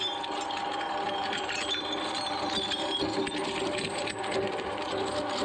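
Twin-shaft shredder running with a steady drone as its toothed steel cutters grind and crack green glass wine bottles, with many sharp clinks and cracks of breaking glass.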